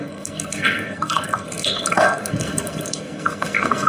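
Thin stream of water from a lab tap trickling over a gloved hand and dripping and splashing into a stainless-steel sink, with one sharper knock about two seconds in.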